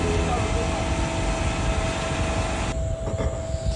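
A steady mechanical whirring hiss with a constant hum-tone, under a man's drawn-out voice that trails off just after the start. The hiss cuts off abruptly about three seconds in, leaving quieter room sound.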